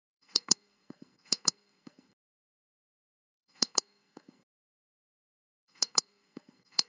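Computer mouse button clicking: five sharp pairs of clicks in quick succession, some followed by a fainter click, with dead silence in between.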